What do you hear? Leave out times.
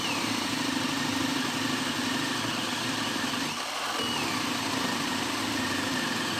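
HART cordless drill turning a 1 1/8-inch spade bit through wood under heavy load, the motor running loud and continuous.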